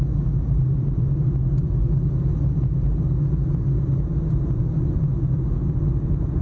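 Steady low rumble of a car driving at speed on a highway, heard from inside the cabin: engine and tyre noise with no break or change.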